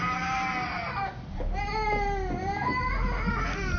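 Baby crying in two long wails, the second starting about one and a half seconds in: a tired, fussy cry.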